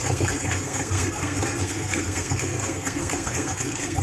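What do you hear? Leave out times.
Hand whisk beating oil and powdered sugar in a glass bowl: a steady, fast swishing with faint rapid ticks of the wire against the glass.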